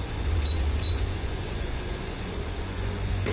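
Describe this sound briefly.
Four short high-pitched beeps from a toy nano drone's handheld remote control as its buttons are pressed, over a steady low hum.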